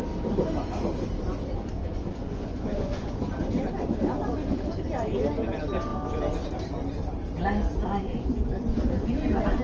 Riding the U-Bahn Mendelssohn-Bartholdy-Park - Gleisdreieck
Berlin, Germany